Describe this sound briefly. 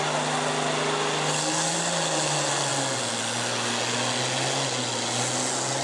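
A John Deere farm stock tractor's diesel engine running hard under load while pulling the weight sled. The engine note holds steady.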